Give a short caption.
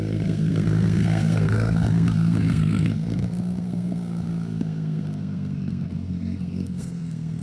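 A small dirt bike's engine running as it is ridden back and forth, the pitch rising and falling with the throttle.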